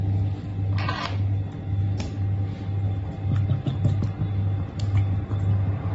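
Scattered light clicks and taps, as of small objects being handled at a kitchen table, over a low hum that pulses about twice a second.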